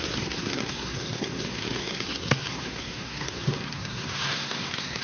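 Sliced mushrooms and onions sizzling in bacon fat in a stainless steel pan over a gas side burner. There are a couple of light knocks as the mushrooms are scraped in off a wooden cutting board, and a brief swell in the sizzle a little after the middle.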